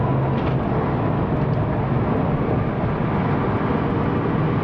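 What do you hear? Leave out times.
Bus engine and road noise heard from inside the cabin: a steady drone as the bus drives along at an even speed.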